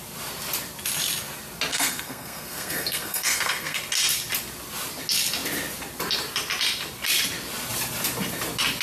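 Hand ratchet wrench clicking in short, irregular runs, with metal clinks, as the bolts on a stainless-steel pump motor are snugged down.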